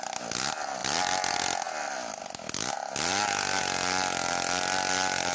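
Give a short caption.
Chainsaw running at high revs while ripping lengthwise through a log. Its engine note sags under load and recovers several times.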